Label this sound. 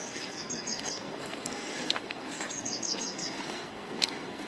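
songbird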